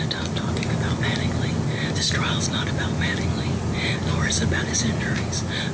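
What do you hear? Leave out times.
Low whispering and hushed voices, with scattered sharp hissing 's' sounds, over a steady low room hum.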